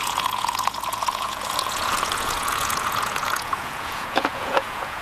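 Hot Oxo poured from a flask into a mug: a steady stream filling the cup, its pitch rising slightly as it fills, stopping about three and a half seconds in. Two last drips follow about a second later.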